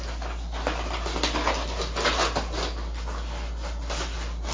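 Rustling and crinkling of comic packaging (cardboard and plastic bags) being handled and opened, with many small irregular crackles, over a steady low hum.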